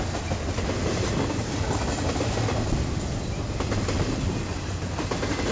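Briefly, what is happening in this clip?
Double-stack intermodal well cars of a freight train rolling past loudly: steel wheels clicking over the rail joints in a steady, repeating clickety-clack over a continuous rolling rumble.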